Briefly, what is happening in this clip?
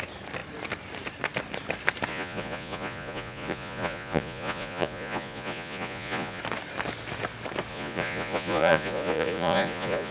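Footsteps of many runners passing at a jog on a paved path: a dense, irregular patter of footfalls.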